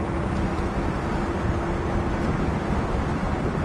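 1968 Mercury Park Lane's 390 cubic-inch V8 cruising at steady speed, heard from inside the car with tyre and road noise: a smooth, even hum that holds steady throughout.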